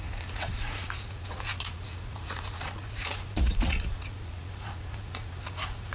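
Light clicks and rustles of paper and card being handled by hand, with one louder thump about three and a half seconds in, over a steady low hum.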